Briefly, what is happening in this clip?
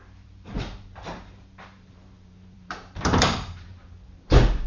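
A few separate clunks and knocks from a 1991 Toyota MR2's sheet-metal engine lid being unlatched and lifted open.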